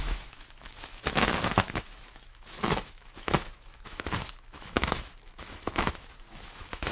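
Bubble wrap crinkling and tearing as it is cut and pulled apart with a utility knife. A longer rustle comes about one and a half seconds in, then short crackly bursts roughly once a second.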